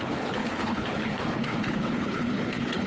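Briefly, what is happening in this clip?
Model railway train running past on the track, its wheels clicking rapidly over the rail joints.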